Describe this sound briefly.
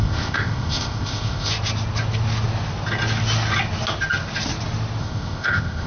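Steel exhaust parts and hand tools clinking and tapping against each other: a handful of sharp metallic clinks.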